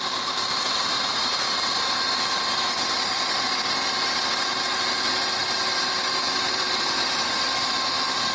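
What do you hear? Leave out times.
Full-feed combine harvester running steadily while its unloading auger pours paddy grain out: a loud, even machine drone with several steady whining tones over it.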